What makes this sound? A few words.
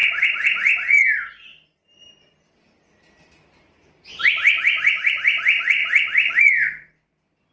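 parrot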